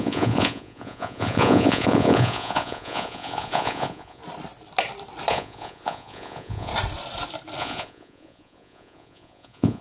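Handling noises and a few sharp plastic clicks as a wiring-harness connector is worked into the back of a car radio's metal chassis.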